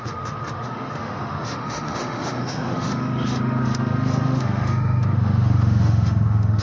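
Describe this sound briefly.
A blade scraping the scales off a tilapia against a wooden chopping block in quick, irregular strokes, each a short sharp rasp.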